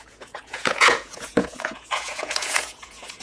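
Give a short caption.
Cardboard 2019-20 Panini Status basketball card box being torn open by hand: a run of irregular tearing and crinkling noises.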